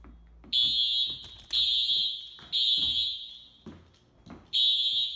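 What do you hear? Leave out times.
Dormitory fire alarm sounding a high-pitched tone in groups of three beeps with a pause between groups, the temporal-three evacuation signal. Faint thumps and rustling from the phone being handled and hurried footsteps run between the beeps.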